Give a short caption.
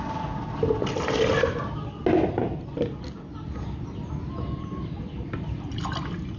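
Coconut milk being poured, a glassful at a time, into an aluminium pot. Liquid splashing and trickling is broken up by occasional sharp knocks of the glass and utensils against the pot.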